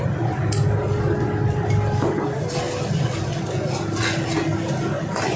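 A metal spatula stirs and scrapes spice paste frying in oil in a metal kadai. There are a couple of sharp clinks, and the scraping is strongest from about two and a half seconds in, over a low steady hum.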